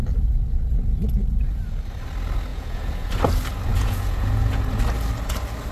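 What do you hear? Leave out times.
A vehicle driving along a rough, potholed road: steady low rumble of engine and road noise, with a few knocks as it goes over bumps.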